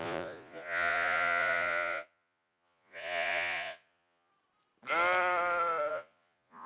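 Bleating, sheep-like: after about a second of steady room hum, four drawn-out bleats of about a second each, separated by dead silence.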